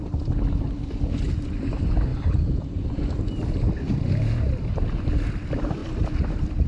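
Small inflatable boat under way on choppy sea: an outboard motor runs steadily under heavy wind noise on the microphone, with water splashing against the hull now and then.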